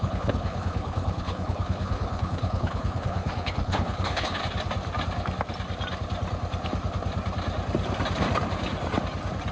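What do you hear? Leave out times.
Single-cylinder diesel engine of a công nông three-wheeled dump truck running with an even, rapid beat.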